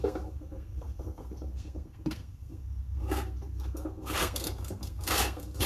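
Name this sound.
rotary cutter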